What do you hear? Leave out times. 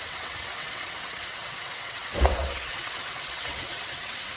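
Cauliflower florets sizzling in hot onion-tomato masala in a frying pan while a spoon stirs them, a steady hiss.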